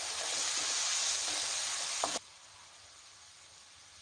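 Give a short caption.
Chopped onions sizzling in hot oil in a kadai, with a few light scrapes of a spoon stirring them.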